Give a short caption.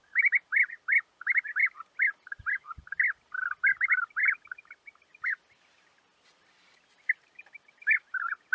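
European bee-eater calls: short, rolling notes given in quick clusters of two to six, with pauses between clusters.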